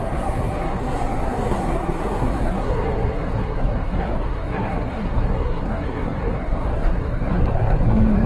from Laoximen Station to South Xizang Road Station, Binaural recording, Zoom H6+ Soundman OKM II
Shanghai, China, 3 December